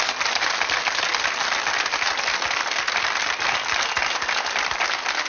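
Studio audience applauding, a dense, even patter of many hands clapping.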